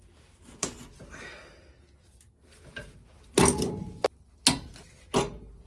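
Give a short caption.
Metal clanks and knocks from locking pliers clamped on a seized, welded-on bolt being wrenched back and forth against a steel bracket. A string of separate hits.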